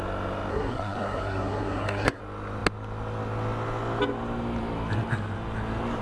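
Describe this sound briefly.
Motorcycle engine running steadily at low speed, with road and wind noise.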